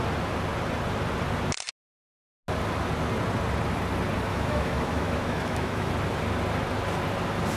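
Steady background hiss and low hum, broken about two seconds in by a gap of total silence lasting under a second.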